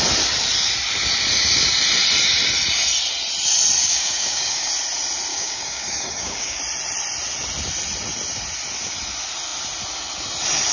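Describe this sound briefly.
JNR Class C62 4-6-4 steam locomotive blowing steam from its open cylinder drain cocks with a loud, continuous hiss.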